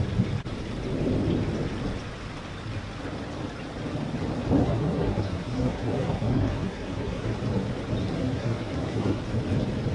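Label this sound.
thunderstorm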